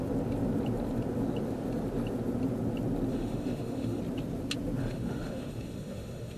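Steady low road and engine rumble heard inside a moving car's cabin as it turns right, easing off toward the end. A faint ticking repeats about every two-thirds of a second, like a turn signal, and a single sharp click sounds about four and a half seconds in.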